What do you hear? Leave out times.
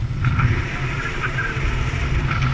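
Wind rushing over the camera microphone during paraglider flight: a continuous low rumble, with a fainter higher whistle that swells and fades several times.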